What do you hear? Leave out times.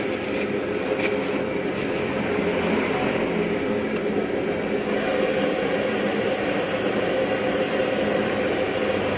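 Gas wok burner running under an empty wok being preheated, a steady rushing noise with a faint low hum in it.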